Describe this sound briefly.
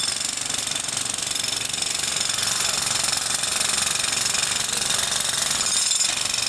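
Construction machinery running steadily at road works, a dense, even mechanical clatter that starts abruptly and keeps on without a break.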